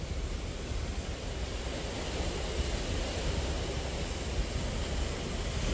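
Outdoor wind rushing over the microphone: a steady, unsteady low rumble with an even hiss above it.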